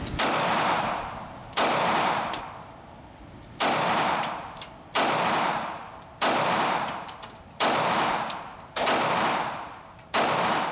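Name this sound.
pistol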